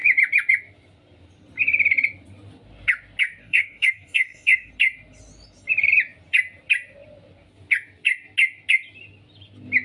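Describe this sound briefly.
Yellow-vented bulbul (trucukan) giving its chattering 'cuk cuk' call, offered as a female calling to a male.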